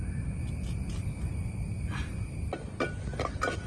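Steady trilling of crickets or other insects, and from about three seconds in a quick run of sharp clicks and knocks as a metal ladle stirs in a clay cooking pot.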